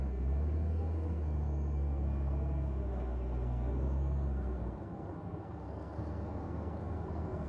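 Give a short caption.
CAT 966H wheel loader's diesel engine revving up and falling back again and again as it lifts and dumps a bucket load.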